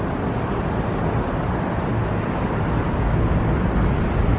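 Steady hiss of rain falling, with wind noise on the microphone.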